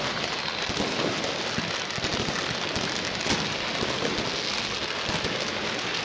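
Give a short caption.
New Year fireworks and firecrackers going off all over the city at once: a dense, unbroken crackle and popping with scattered louder bangs. A few high whistles falling in pitch are heard now and then.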